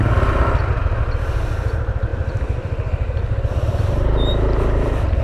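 Vehicle engine running steadily close by: a loud, low rumble with a fast, even pulse.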